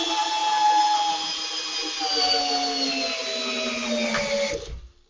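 Makita 40V XGT cordless hammer drill on its lowest speed driving a 12-inch lag bolt into a wooden post: a steady motor whine whose pitch sinks slowly as the bolt bites deeper and loads the motor, then stops about five seconds in. A short knock follows near the end.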